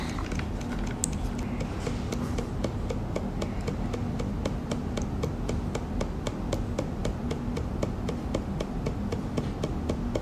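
YD Blink Pro X24 permanent-makeup pen running in its SPM1 scalp dotting mode: a steady low motor hum with regular clicks, about four a second, as the needle dots practice paper.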